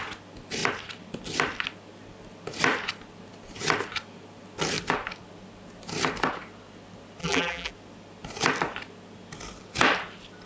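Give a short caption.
Kitchen knife chopping red onions on a plastic cutting board.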